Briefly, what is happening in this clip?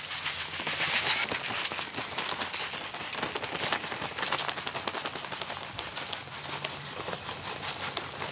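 Granular pre-emergent weed preventer (Andersons Easy Weeder) showering from the holes of its shaker bag onto gravel and wood-chip mulch: a dense, steady, rain-like pattering crackle, with footsteps crunching through the mulch.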